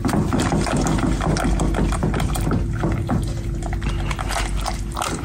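Red silicone whisk stirring thick hot chocolate in a stainless steel saucepan: faint, irregular light clicks and swishes of the wires through the liquid and against the pan. A faint steady hum sits underneath.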